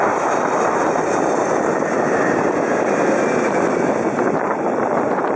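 Boeing 777 jetliner passing low overhead on final approach with its landing gear down: steady jet engine noise with a high rushing hiss that swells through the middle and eases off as the aircraft moves away.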